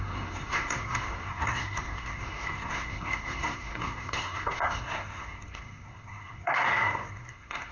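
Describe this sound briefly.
A knife cutting into and prising open a softshell turtle on a wooden board: many short clicks and scrapes of the blade against the shell and board.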